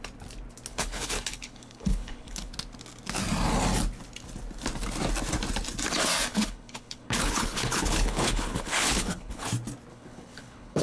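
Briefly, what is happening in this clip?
Sealed cardboard shipping case being cut and torn open: several long rasping rips of packing tape and cardboard, with sharp knocks as the case and the shrink-wrapped card boxes inside are handled.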